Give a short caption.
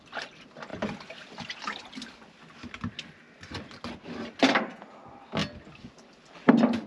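Water lapping and splashing in small, irregular slaps and drips, with a few louder splashes.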